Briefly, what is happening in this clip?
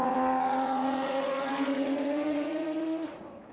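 Ferrari FXX K Evo V12 track cars passing at full throttle, the engine note climbing through the gears with quick upshifts.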